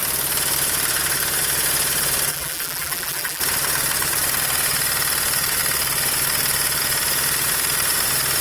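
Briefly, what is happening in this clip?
Pneumatic impact wrench hammering at the head of a Caterpillar D9G dozer's lift ram.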